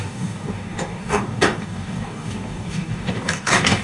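Light knocks and clicks of things being handled in a kitchen, the loudest about three and a half seconds in, over a low steady hum.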